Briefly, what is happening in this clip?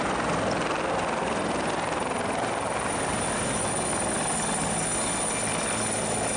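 Bell 412 helicopter lifting off and hovering close by: steady rotor noise from its four-blade main rotor under the constant high whine of its twin turboshaft engines.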